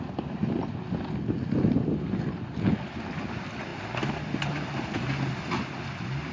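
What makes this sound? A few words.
SUV engine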